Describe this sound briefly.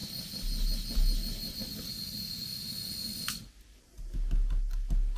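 Small handheld gas torch burning with a steady hiss and a thin high whistle, melting the cut end of a nylon clamp band.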